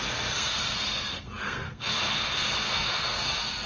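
A person huffing air in and out through the mouth around a bite of hot food, trying to cool it. There are two long, airy breaths with a short break between them.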